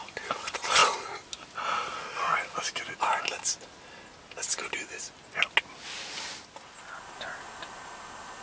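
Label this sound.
whispering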